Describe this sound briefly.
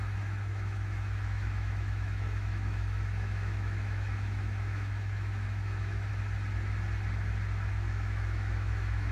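Steady low hum with a faint even hiss over it, unchanging throughout: background room noise, with no sound from the eyeliner itself.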